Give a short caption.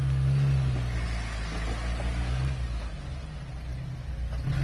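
A Jeep Wrangler's engine revs in short, repeated surges that rise and fall as it crawls slowly over large rocks.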